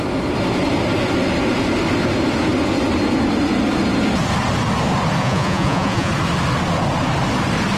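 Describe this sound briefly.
AV-8B Harrier II jet with its Pegasus turbofan running.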